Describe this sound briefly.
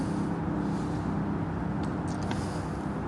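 Steady motor-traffic noise with a constant low engine drone that holds one pitch throughout.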